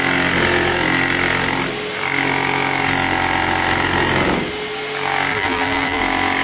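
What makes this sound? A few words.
jigsaw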